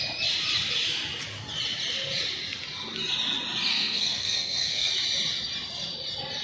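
Birds chirping, a continuous high-pitched chatter.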